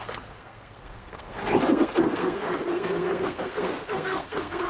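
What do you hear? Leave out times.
Traxxas Slash 4x4 RC truck hydroplaning across river water: its electric motor whines at a steady, slightly wavering pitch over the hiss of spray thrown by the spinning tyres.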